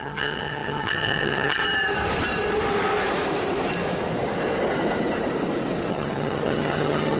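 Amtrak passenger train passing close by. Its locomotive horn sounds a steady multi-note chord that stops about two seconds in. It is followed by the loud, steady rush and rumble of the passenger cars rolling past.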